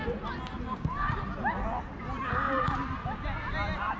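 Players' distant shouts and calls during a football match on an outdoor artificial pitch, with two sharp thuds of the ball being struck, a lighter one about a second in and a louder one near three seconds.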